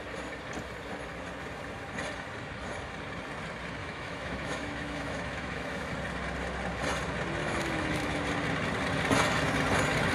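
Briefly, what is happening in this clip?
Diesel locomotive running through a station.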